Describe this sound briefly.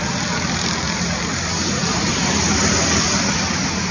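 Airbus A320 jet engines running steadily at low thrust while the airliner taxis, an even rumble with a high whine over it.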